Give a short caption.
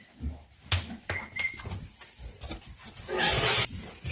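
Young boars grunting in short, irregular bursts.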